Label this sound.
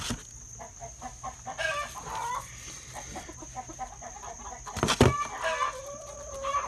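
chicken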